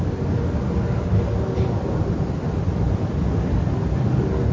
mettmann, st.lambertuskirche, glocken - mettmann, st.lambertus kirche, atmo im kirchturm
aufnahme in der kirchturmspitze - im glockenturm, mittags
soundmap nrw:
social ambiences/ listen to the people - in & outdoor nearfield recordings